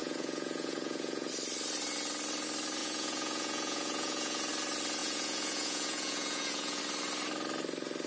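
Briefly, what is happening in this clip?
Engine-driven circular sawmill (serkel) ripping waru wood.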